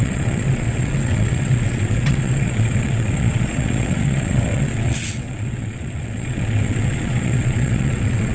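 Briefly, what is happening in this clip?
Fire truck's diesel engine idling steadily with a low rumble.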